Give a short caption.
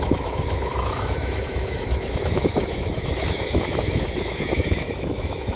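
Fishing trawler's diesel engine running steadily, a low throb with small irregular knocks.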